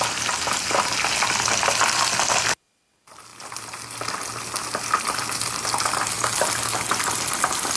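Breaded chicken strips deep-frying in hot oil: a dense, crackling sizzle. It breaks off for half a second about three seconds in, then comes back a little quieter and builds up again.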